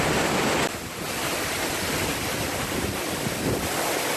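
Steady rushing noise of wind buffeting the microphone over falling water. It is heaviest in about the first second, then drops suddenly and goes on a little lower.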